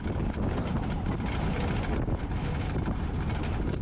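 Loud, steady rumbling with rapid clattering, as of wooden race carts rolling on pavement, with wind on the microphone.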